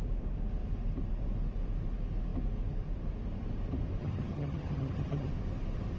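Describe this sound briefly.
Steady road and engine noise inside a moving car's cabin, heaviest at the low end.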